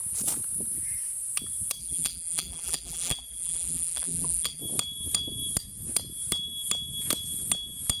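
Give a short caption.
Metal tent pegs being hammered into the ground.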